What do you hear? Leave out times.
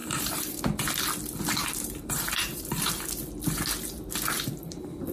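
Hands kneading raw chicken pieces coated in spice powder in a stainless steel bowl: irregular wet squelching and slapping, with a few sharper knocks.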